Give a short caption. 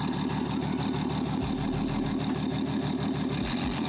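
Twin-turbocharged Ferrari F12's V12 engine running warm, its revs swelling up and down a few times.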